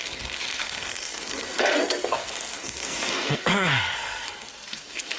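Stir-fried beef sizzling hot, a steady frying hiss, with a brief louder burst about one and a half seconds in and a short falling vocal sound about three and a half seconds in.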